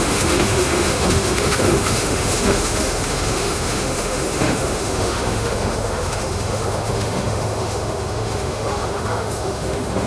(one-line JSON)
{"title": "gamla linköping, old tourist tram (2)", "latitude": "58.41", "longitude": "15.59", "altitude": "82", "timezone": "GMT+1"}